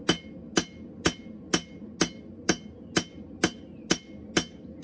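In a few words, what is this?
hammer on anvil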